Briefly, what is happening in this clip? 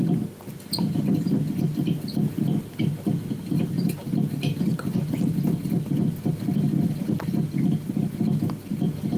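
Clear plastic exercise wheel turning as a small pet rodent runs in it: a quick, steady low patter of feet and wheel.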